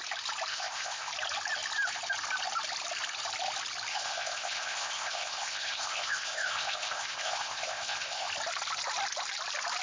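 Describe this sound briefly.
Water trickling and pattering as many thin streams fall from holes in a bamboo pipe into a shallow pond. It runs steadily.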